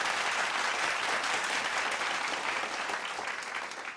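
Canned studio-audience applause from a sitcom laugh track: a dense, even clapping that holds steady, then fades away toward the end.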